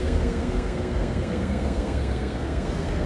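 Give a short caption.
City street traffic: motor vehicles running and passing on the road.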